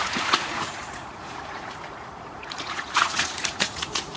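Water splashing as dogs wade and swim in a shallow river, over the river's trickle. The sharp splashes come in the first second and again near the end, with a quieter stretch of running water between.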